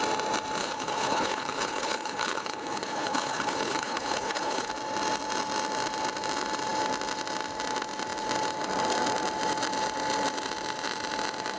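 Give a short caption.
MIG/MAG welding arc from a 500-amp semi-automatic welder, burning continuously with a steady crackling hiss while a fillet weld is laid in the flat 'boat' position. A steady high tone runs under it.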